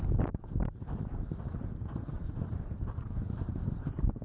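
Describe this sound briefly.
Hoofbeats of a grey horse galloping cross-country, heard from the saddle as a steady, rapid beat.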